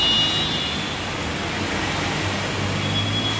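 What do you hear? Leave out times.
Steady rush of rain and floodwater running down a street.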